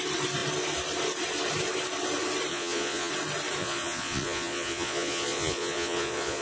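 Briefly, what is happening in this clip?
Nakamura-Tome TW-20 CNC lathe turning bar stock under flood coolant: a steady splashing of coolant over the spinning workpiece and tool, with the machine running underneath and a faint steady whine.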